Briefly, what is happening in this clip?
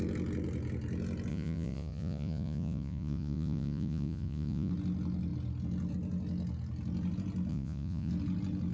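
Toyota 1UZ-FE V8 idling steadily through a home-made 3-inch straight-through exhaust, heard close to the tailpipe. The idle has a pulsing beat, which the owner puts down to the MAF and vacuum lines not yet being hooked up.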